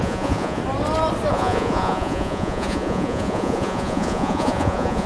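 Outdoor street ambience: a steady low rumble of traffic and open air, with people's voices talking twice, in the middle and again near the end.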